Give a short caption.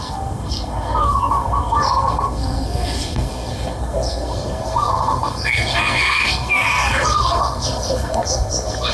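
Birds calling faintly.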